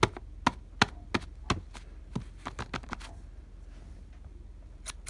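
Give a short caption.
Scissors snipping open a paper envelope in a run of short, sharp snips, with paper rustling as the bag is handled and opened.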